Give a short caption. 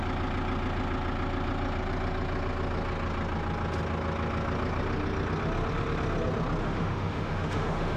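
Ford tractor engine running steadily while the tractor is put in gear and driven, heard from the driver's seat.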